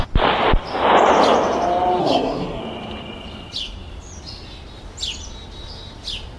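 A shot from a wooden matchstick slingshot bursting a balloon: three sharp snaps within the first second, the first the loudest, then a hiss that fades away over about two seconds. Birds chirp every second or so.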